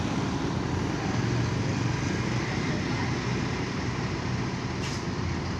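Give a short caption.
Diesel engine of a Mercedes-Benz OH 1626 coach running steadily as the coach creeps past at close range, over steady traffic noise.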